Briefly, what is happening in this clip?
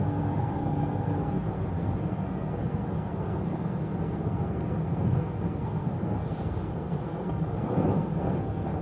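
Express train's running noise heard from a passenger seat inside the car: a steady rumble of wheels on rails under a low hum.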